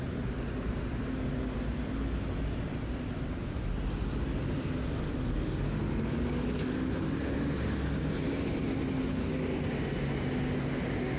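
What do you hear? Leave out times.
City street traffic: road vehicles passing with a steady low rumble, and an engine note that rises and falls in pitch as vehicles speed up and slow down.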